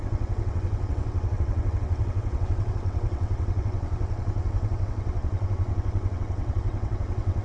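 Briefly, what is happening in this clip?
Hunter Maverick 500 motorcycle engine running steadily at low speed, with three brief throttle openings.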